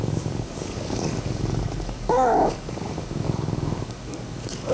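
Large domestic cat purring steadily, with one short rising-and-falling meow about two and a half seconds in.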